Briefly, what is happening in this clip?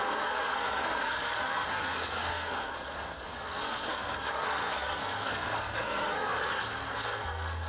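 Brazing torch flame hissing steadily as copper refrigerant lines are brazed onto the stubs of a new AC compressor, the hiss wavering as the torch is moved.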